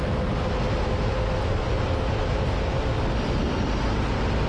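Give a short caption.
Motorcycle on the road: a steady rush of wind noise over the engine's hum, which shifts slightly in pitch.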